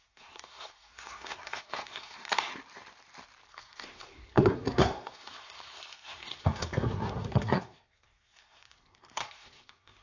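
Tissue paper crinkling and rustling in irregular bursts as a package is unwrapped by hand, with a few louder bursts of handling about halfway through.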